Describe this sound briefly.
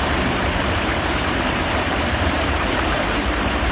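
Shallow, rocky mountain stream rushing and splashing over stones: a steady, even rush of running water.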